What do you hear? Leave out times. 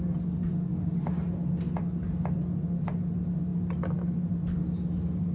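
Chopped onions and tomatoes cooking in a large aluminium pot, with scattered light pops and ticks, over a steady low hum.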